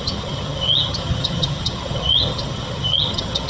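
Small songbird parents calling in alarm near their fledglings: a short rising whistle repeated about once a second, with quick soft ticks in between.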